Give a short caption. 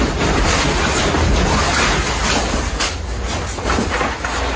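Household goods being wrapped and packed by hand: irregular paper rustling and items knocking as they are handled and set down.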